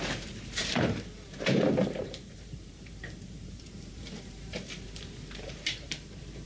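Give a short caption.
A string of light clicks and knocks.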